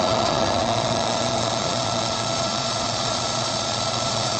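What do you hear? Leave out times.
Router on a Maslow CNC running steadily under load, with a high motor whine, as its bit routes a sign into wood.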